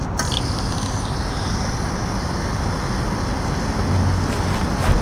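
Fresh water running from a hose into a truck camper's tank: a steady hiss that starts suddenly about half a second in, after a couple of clicks. A few handling thumps come near the end.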